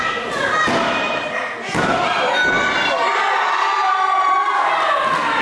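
A few heavy thuds of wrestlers hitting the canvas of a wrestling ring, the loudest a little past one and a half seconds in, amid shouting voices.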